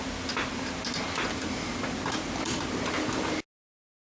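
A few faint, scattered small clicks and ticks from a screwdriver and wire being worked into the screw terminals of a circuit board, the sharpest click near the end. The sound cuts off abruptly about three and a half seconds in.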